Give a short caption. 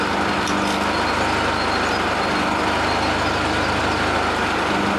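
Steady hum and hiss of poor-quality recording noise.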